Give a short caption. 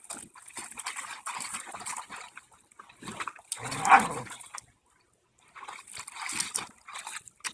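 Dogs splashing and scrambling in the water of a shallow plastic kiddie pool, in irregular bursts, with short dog vocalizations.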